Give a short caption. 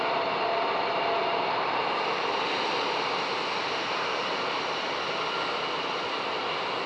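Bucharest Metro M5 train running through a tunnel, heard from inside the carriage: a loud, steady rush of wheel and tunnel noise with faint motor whines gliding in pitch.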